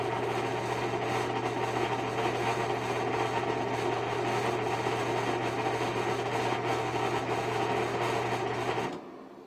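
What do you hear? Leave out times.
Ceiling exhaust fan with bad bearings switched on and running.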